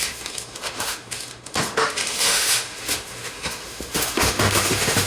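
Packaging crinkling and rustling in irregular bursts as a diamond-painting canvas is pulled open and unwrapped.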